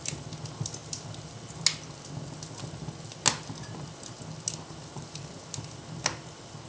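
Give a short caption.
Wood fire in a fireplace crackling, with irregular sharp pops and cracks from the burning logs.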